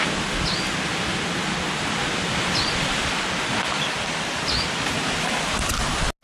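Steady outdoor ambience with a few short bird chirps, about three spread through the first five seconds, and a couple of light clicks. After a sudden cut near the end, wind on the microphone and the rumble of surf take over, louder.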